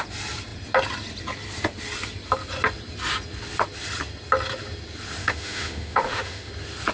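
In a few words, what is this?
rolling pin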